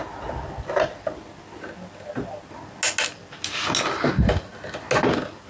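Big adjustable pliers twisting a tight plastic lamp fitting on its thread, giving sharp clicks and short creaks. The clicks are sparse at first, then come in a quicker run with brief scrapes in the second half. The fitting is slowly undoing but very tight on the thread, which is typical of glue having been put on it.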